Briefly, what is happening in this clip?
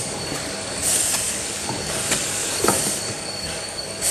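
Composite-pack production line running: a slat-chain conveyor carrying paper packs, with steady mechanical noise and a thin high whine.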